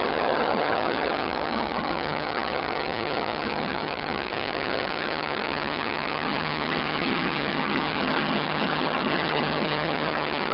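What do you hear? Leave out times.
Water pouring and rushing steadily, as through the opened gates of a canal lock.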